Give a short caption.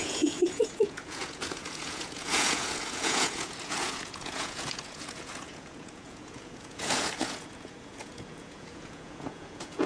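Thin plastic shopping bag rustling and crinkling as a kitten paws at it and pushes into it, in uneven bursts.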